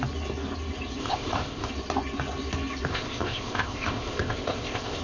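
Metal fork mixing grated cheese and dill in a plastic dish: irregular light clicks and scrapes of the tines against the dish, over a faint steady hum.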